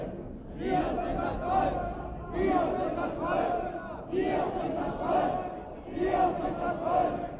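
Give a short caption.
Crowd of marchers chanting a short slogan in unison.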